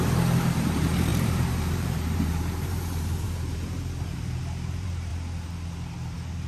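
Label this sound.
boat engine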